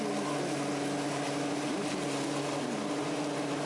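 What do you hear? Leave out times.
A ski boat's V6 outboard motor running steadily at speed, a constant drone with water rushing and splashing from the wake.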